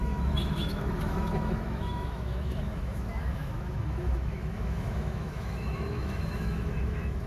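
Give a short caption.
Steady low rumble of a car's engine and road noise heard inside the cabin while driving, with quiet voices of passengers over it.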